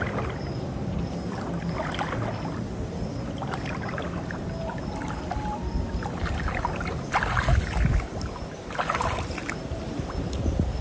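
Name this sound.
wading water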